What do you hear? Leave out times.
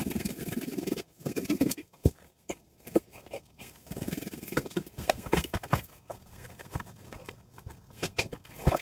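Rockwool insulation being handled and fitted into a stud wall: irregular scraping and rustling with scattered sharp knocks and clicks.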